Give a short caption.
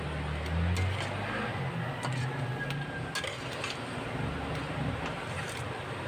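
Metal spatula stirring a stainless steel pot of saucy stew.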